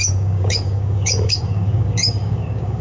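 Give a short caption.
Caged lovebirds giving sharp, high-pitched chirps in quick clusters.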